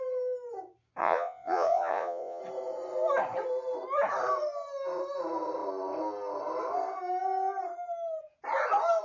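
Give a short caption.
Golden retriever howling.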